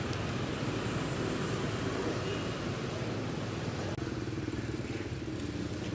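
Steady low background rumble, with a short dropout about four seconds in.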